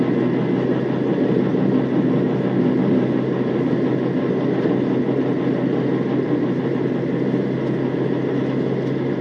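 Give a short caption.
Van's RV-12's Rotax 912 four-cylinder engine and propeller running at low power while the aircraft taxis, heard from inside the cockpit.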